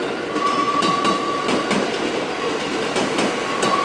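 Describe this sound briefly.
JR West 221 series six-car electric train passing: wheels clatter over the rail joints in a run of sharp clicks.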